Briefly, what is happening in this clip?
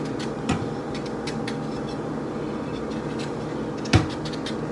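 Kitchen knife work on a breadfruit: faint scratchy ticks of the blade.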